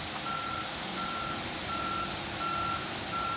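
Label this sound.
backup alarm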